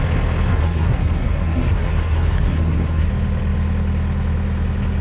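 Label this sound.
forklift engine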